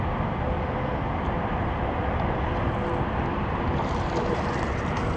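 Steady low rumble of outdoor background noise, like distant road traffic. From about three and a half seconds in, scattered sharp clicks and splashes come through as a hooked largemouth bass thrashes at the surface and is reeled in to the bank.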